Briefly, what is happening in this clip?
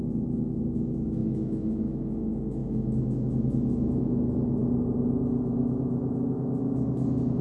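A 39-inch Nepalese wind gong rings in a dense, sustained wash of many close tones with a low, pulsing throb.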